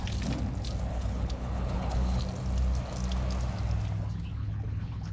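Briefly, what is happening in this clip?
Water from a hose spraying onto the hull of an inflatable dinghy, splashing and running off.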